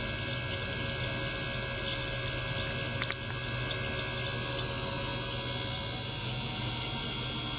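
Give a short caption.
Small liquid pump running steadily, circulating water through tubing into a beaker.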